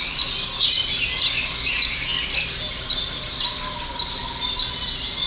Early morning, Chicken sounds, Birdsong, Dogs barking, at the Hostel